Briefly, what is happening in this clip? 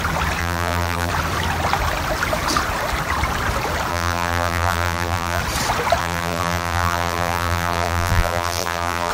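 Shallow river water flowing over stones: a steady, even rush.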